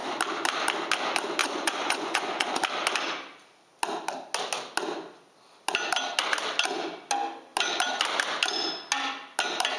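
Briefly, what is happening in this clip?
Drumsticks beating on upturned metal-framed chairs in an improvised percussion ensemble.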